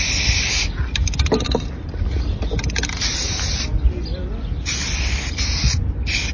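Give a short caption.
Aerosol spray paint cans hissing as paint is sprayed onto the water surface of a hydro-dip tub.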